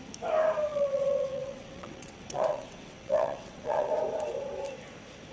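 High-pitched whining vocal calls: one long call about half a second in that slides slightly down in pitch, then four shorter calls at about the same pitch.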